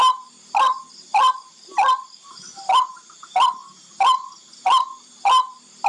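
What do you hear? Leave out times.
White-breasted waterhen calling.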